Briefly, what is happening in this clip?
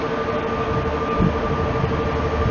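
Passenger train sounds at a station platform.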